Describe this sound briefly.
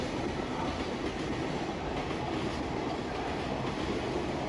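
Container freight train, hauled by an EF210 electric locomotive, running past at a steady pace: a continuous rumble and clatter of wagon wheels on the rails.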